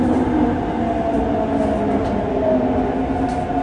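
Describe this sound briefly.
Yokohama Municipal Subway 3000A train running, its Mitsubishi GTO-VVVF inverter and traction motors whining in several steady tones that shift slowly in pitch, over the rumble of wheels on rail.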